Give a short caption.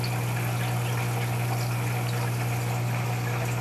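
Aquarium filter running steadily: a constant low hum with a faint trickle of water.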